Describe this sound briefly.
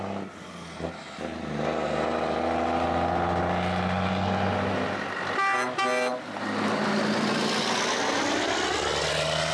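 Heavy diesel truck engines driving past one after another and changing pitch as they pull and rev.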